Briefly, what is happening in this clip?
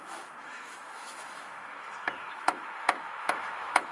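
Hammer tapping on the manual locking hub cap of a Ford F-150's front hub, sharp metallic knocks.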